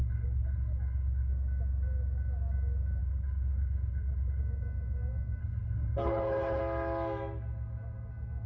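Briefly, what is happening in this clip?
Diesel locomotive's multi-chime air horn sounding the grade-crossing signal: two long blasts, a short one and a final long one, the warning of a train approaching a road crossing. The crossing's warning bell rings steadily beneath, over a low rumble.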